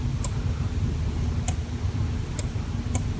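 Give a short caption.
About fourteen light, sharp computer clicks at an uneven pace, the button clicks of a pointing device used to edit an image, over a faint steady low hum.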